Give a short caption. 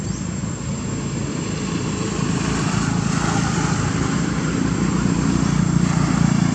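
Outdoor ambience.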